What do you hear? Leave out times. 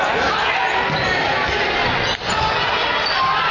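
Basketball game in a large gym: continuous crowd chatter and shouting from the bleachers.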